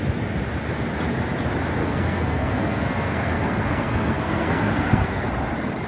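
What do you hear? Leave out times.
City street traffic: cars and vans passing on the road with a steady rumble of road noise.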